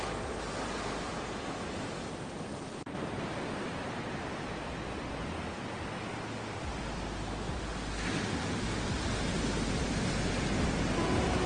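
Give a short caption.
Ocean surf washing up on a beach.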